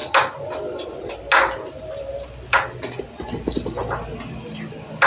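A few faint, scattered sharp clicks as hands work a plastic netting needle and nylon fishing net. The loudest click comes about one and a half seconds in.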